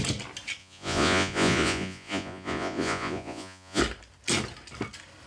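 Hand rummaging through a cardboard box of toys: plastic sheeting and packaging crinkle and rustle in irregular bursts, with a few sharp clicks and knocks.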